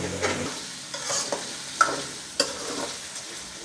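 Chicken with ginger and garlic frying and sizzling in oil in a steel karahi, stirred with a metal spoon that scrapes and clinks against the pan about five times in the first three seconds.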